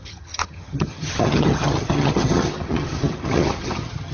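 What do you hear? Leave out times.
Handling noises.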